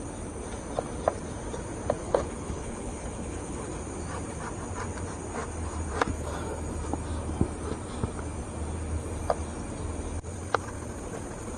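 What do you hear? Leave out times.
A knife blade cutting through set carrot burfi, clicking sharply against the metal tray about a dozen times at irregular moments. Under it runs a steady high-pitched background buzz.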